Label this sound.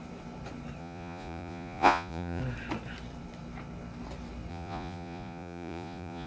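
helmet snap button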